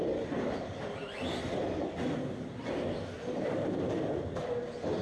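Several RC race cars running on an indoor dirt track, their motors whining and rising and falling in pitch as they speed up and slow down.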